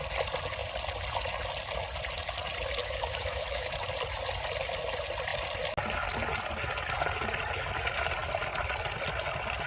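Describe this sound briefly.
Water trickling steadily, an even running-water sound with no distinct splashes.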